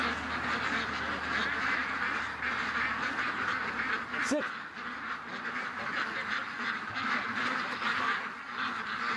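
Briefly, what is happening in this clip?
A large flock of domestic ducks quacking together in a dense, continuous chorus.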